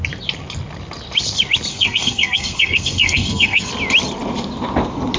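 A bird calling in the background: a run of about nine quick repeated notes, each dipping down and back up in pitch, starting about one and a half seconds in and stopping near the fourth second.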